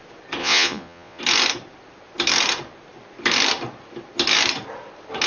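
Hand ratchet clicking in short bursts about once a second, six times, as it turns the nut of a homemade bolt-and-socket press. The press is drawing a Honda Accord front control arm compliance bushing in by hand, and it is sliding in freely without binding.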